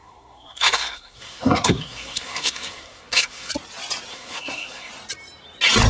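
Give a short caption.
Several sharp knocks and thumps.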